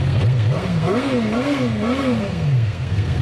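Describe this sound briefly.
Suzuki GSX-R sport bike engine revved over and over with quick throttle blips, the pitch rising and falling many times. After a cut comes another run of sharp revs.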